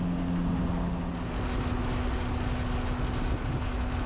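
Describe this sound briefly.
Yamaha Tracer 9 GT+ motorcycle cruising at highway speed: steady wind rush over the microphone with an even engine hum underneath.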